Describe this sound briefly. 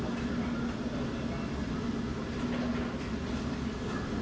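Steady, loud machinery noise with a constant low hum and a few faint clicks.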